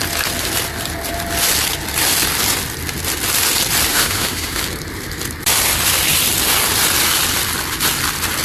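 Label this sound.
plastic gloves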